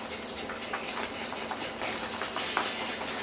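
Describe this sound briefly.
Natto being stirred fast with chopsticks in its plastic tray: many quick, irregular clicks and taps of the chopsticks against the tray.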